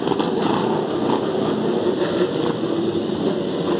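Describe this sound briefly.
Many sport motorcycle engines running together at low revs as a group of superbikes rolls off one after another: a steady, dense mechanical din.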